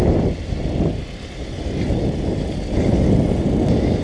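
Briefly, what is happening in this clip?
Wind buffeting the microphone, together with tyre rumble, as a bicycle rolls down the bobsled track; a steady low rumble that swells and eases.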